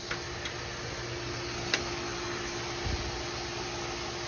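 Pool filter pump running: a steady motor hum with a rushing whoosh, growing a little louder toward the end. One sharp click about two seconds in.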